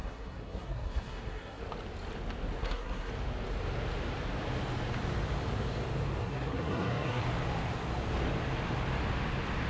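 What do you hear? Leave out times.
Street traffic.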